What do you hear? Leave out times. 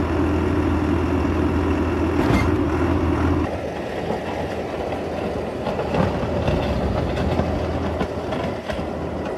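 Mahindra 2555 tractor's diesel engine running while its front snowplow blade pushes and scrapes snow across gravel.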